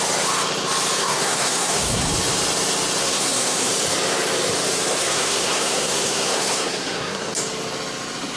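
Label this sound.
air gun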